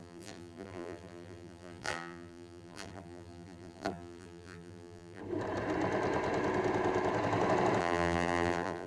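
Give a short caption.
Electric domestic sewing machine stitching in bursts, top-stitching the seams of a cotton bandana.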